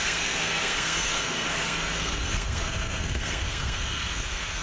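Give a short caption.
Airbus A321 jet airliner during pushback: a steady high whine with several held tones and a faint slowly rising pitch, over a low rumble that swells and fades several times.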